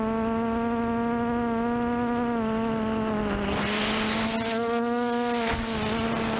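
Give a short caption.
Lumenier QAV400 quadcopter's SunnySky X2212 brushless motors and 8x4.5 props running with a steady hum, heard from on board. The pitch dips and rises with throttle.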